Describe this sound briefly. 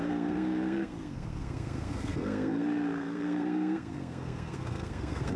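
Dirt bike engine revving hard and cutting back again and again.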